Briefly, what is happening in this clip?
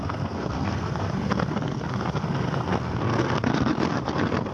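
Wind buffeting the microphone of a moving motorcycle, a steady rushing noise with the motorcycle's engine and road traffic underneath.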